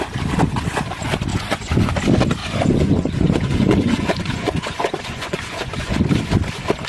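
Hands and legs splashing and sloshing in shallow muddy water while a person wades and gropes for fish, a dense, irregular run of sharp splashes and knocks.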